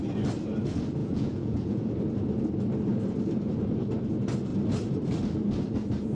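San Francisco cable car running on its track: a steady loud rumble with a held low hum, broken by sharp clacks, a few near the start and another cluster about four to five seconds in.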